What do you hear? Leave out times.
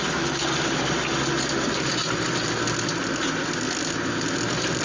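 Land Rover Defender engine running at low revs as it crawls over rutted mud tracks, heard from inside the cab.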